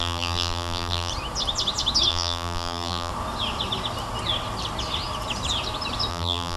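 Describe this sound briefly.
Songbirds chirping and twittering in quick, repeated bursts, over a faint steady hum.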